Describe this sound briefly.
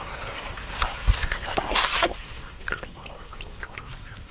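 Water sloshing and trickling in irregular splashes, with dull low thumps now and then.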